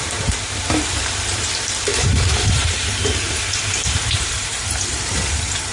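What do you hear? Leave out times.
Hot mustard oil sizzling steadily in an aluminium kadhai as whole fried potatoes are scooped out with a steel ladle. There are metal clinks of the ladle against the pan.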